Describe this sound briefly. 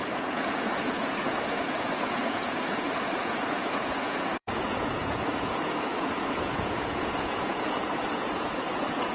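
Small rocky stream rushing and splashing over stones in a steady, loud flow.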